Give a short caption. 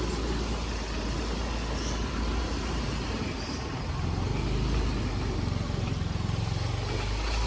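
Motorcycle engine running while riding along, with wind rushing over the microphone.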